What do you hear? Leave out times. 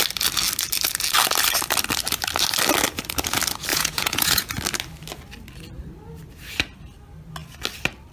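Foil Yu-Gi-Oh booster pack being torn open.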